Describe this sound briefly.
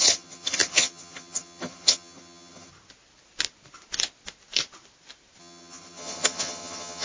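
Cat chewing a whole mouse, bones included.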